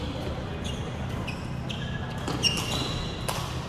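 Badminton rally: sharp racket strikes on the shuttlecock, the loudest about two and a half seconds in, with short squeaks of court shoes on the hall floor, over a steady low hum.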